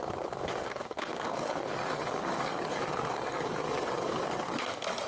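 Skateboard wheels rolling over paving with a steady, gritty rolling noise. There is a sharp clack about a second in and a couple more clacks near the end.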